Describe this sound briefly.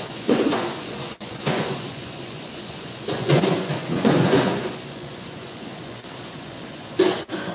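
Intermittent clatter and rustling of food preparation at a stainless-steel kitchen counter, a handful of short irregular knocks and handling noises over a steady background hiss.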